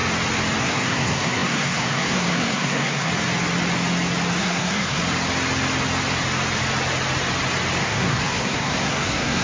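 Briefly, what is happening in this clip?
Automatic car washing machine running: a loud, steady hiss with a low, shifting motor hum underneath.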